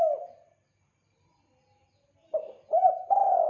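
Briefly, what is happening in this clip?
Spotted dove cooing.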